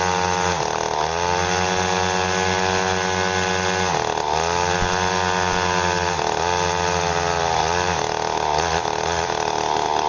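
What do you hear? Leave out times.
Small two-stroke mini GP (pocket bike) engine running on a test stand.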